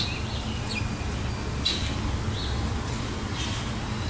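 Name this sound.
bird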